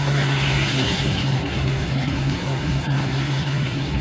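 Spitfire piston engines, Rolls-Royce Merlin V12s, running at low power on the ground as the fighters idle and begin to taxi: a steady low drone.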